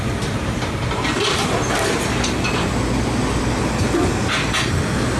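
Handheld butane kitchen torch hissing as its flame browns piped dragon fruit mousse, over the steady rumble of a commercial kitchen. A few sharp clicks and clinks come through.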